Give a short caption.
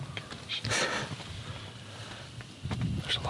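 Hushed whispering, with small rustles and clicks in between.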